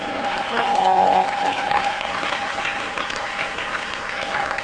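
Large convention audience applauding, a dense patter of many hands clapping, with one long high-pitched call held over it about a second in.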